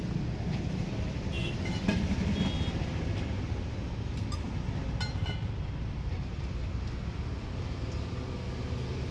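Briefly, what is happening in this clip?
Road traffic going past.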